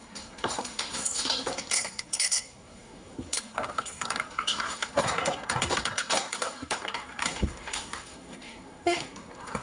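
A spoon stirring iced coffee in a glass, clinking again and again against the glass and the ice cubes, with a few ringing clinks early in the stretch.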